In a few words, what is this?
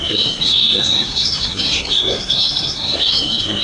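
goldfinch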